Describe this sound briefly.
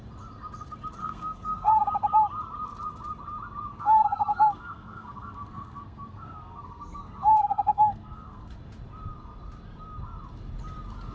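Zebra dove (perkutut) cooing.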